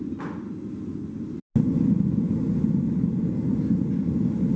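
Gas forge burner running with a steady low rumble. The sound breaks off for an instant near two seconds in and comes back louder.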